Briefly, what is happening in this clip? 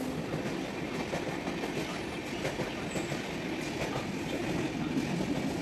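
Express train hauled by a WAP7 electric locomotive running through the station at speed: a steady rush of wheels and coaches on the rails.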